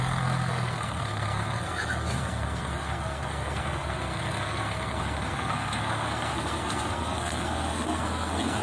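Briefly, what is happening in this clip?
Diesel engine of a Scania logging truck carrying a full load of logs, running steadily at low speed as the truck crawls along.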